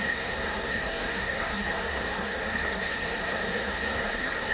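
Stand mixer motor running at one steady speed with a high, even whine, creaming butter and sugar.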